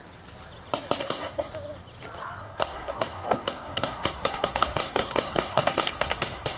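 Paintball markers firing: a few scattered pops about a second in, then a rapid, irregular string of pops from about two and a half seconds in that stops near the end.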